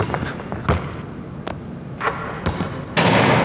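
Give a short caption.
A basketball bouncing on a hardwood court: a string of sharp, unevenly spaced bounces.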